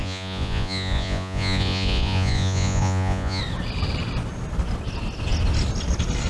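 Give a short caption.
Several small birds calling over and over.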